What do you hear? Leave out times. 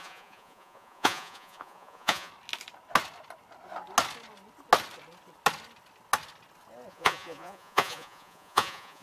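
Wood being chopped.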